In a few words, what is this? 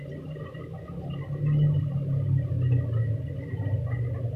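bubbling food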